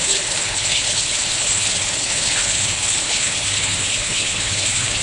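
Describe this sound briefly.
A faint steady hiss with a few soft crackles.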